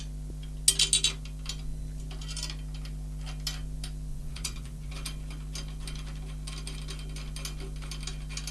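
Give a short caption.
Snare drum tension rods being screwed down finger-tight by hand, one after another, to seat a new batter head: a string of small, irregular metallic clicks and ticks.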